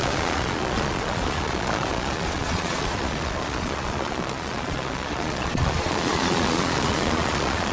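Sea water washing over a rocky shore: a steady rushing wash that swells a little in the second half. A single sharp knock about five and a half seconds in.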